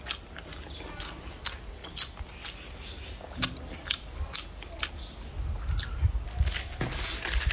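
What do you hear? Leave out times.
Close-miked chewing with wet mouth clicks and smacks.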